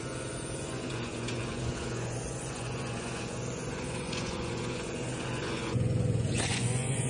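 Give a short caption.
Lawn-care machinery running.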